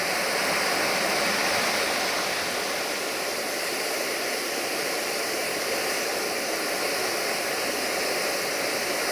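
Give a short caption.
Steady rushing noise of the river in the canyon.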